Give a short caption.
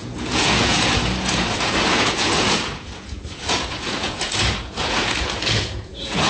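Thin plastic shopping bags rustling and crinkling in irregular bursts as groceries are handled and taken out of them.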